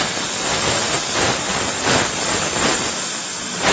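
Steady hiss of a dental surgical suction running in the patient's mouth.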